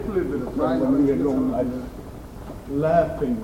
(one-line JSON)
{"title": "berlin: friedelstraße - the city, the country & me: late night passers by", "date": "2011-11-03 02:42:00", "description": "the city, the country & me: november 3, 2011", "latitude": "52.49", "longitude": "13.43", "altitude": "46", "timezone": "Europe/Berlin"}